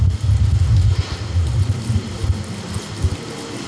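Low rumble and soft thumps from a handheld microphone being held and shifted in the hands, loudest in the first second or so and fading off.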